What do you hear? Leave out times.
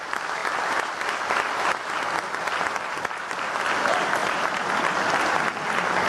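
Audience applauding.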